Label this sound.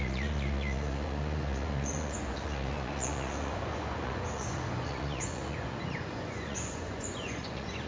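gong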